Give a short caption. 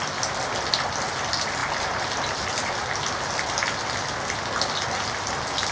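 Steady rain falling: a constant hiss with many small, sharp raindrop ticks scattered through it.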